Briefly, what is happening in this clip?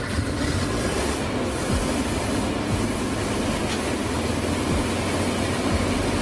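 Air-cooled flat-four engine of a VW T2 bay-window Kombi running steadily, heard close up at the open engine bay.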